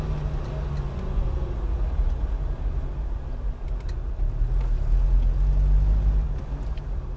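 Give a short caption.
Car driving along a motorway.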